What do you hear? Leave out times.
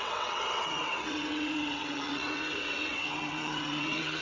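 Orange commercial upright vacuum cleaner running steadily as it is pushed over carpet, pre-vacuuming dry soil from the pile.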